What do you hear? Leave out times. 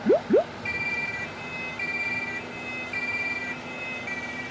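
Steady vehicle engine drone.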